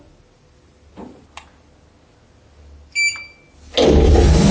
Elevator doors recorded close with a pair of AKG C391B's.